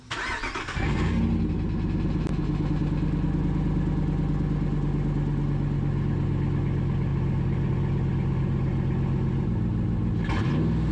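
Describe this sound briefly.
RAM 1500's Hemi V8 fired up with its muffler and tailpipes removed, the exhaust dumping open under the cab.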